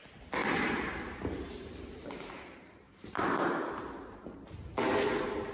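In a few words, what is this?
crushing footsteps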